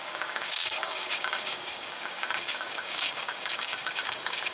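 Marker pen writing on a glass lightboard: faint, scattered short scratches and taps of the tip on the glass, the loudest about half a second in.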